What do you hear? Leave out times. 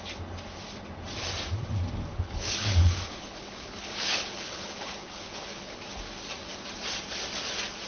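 Close, soft rustling.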